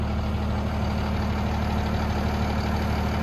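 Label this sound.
diesel engine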